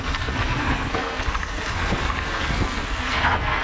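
Wind buffeting a ride-mounted action camera's microphone as a mountain bike rolls fast down a dirt singletrack, a steady rumble with the tyres crunching over the dirt and short rattles and knocks from the bike over bumps.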